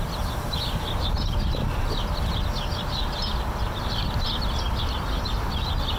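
Small birds chirping, many short high calls a second, over a low rumble that swells briefly about one and a half seconds in.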